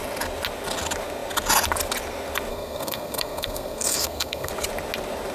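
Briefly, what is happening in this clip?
Edge beveler shaving the edge of a leather holster panel: faint, scattered scraping strokes and light clicks as the tool cuts curls off the edge.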